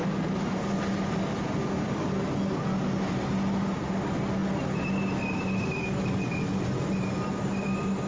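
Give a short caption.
Comeng electric suburban train running into a covered station platform.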